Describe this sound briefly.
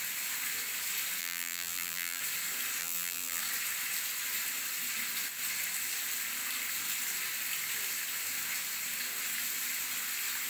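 A strong stream of tap water gushing into standing water, a steady splashing rush with bubbling.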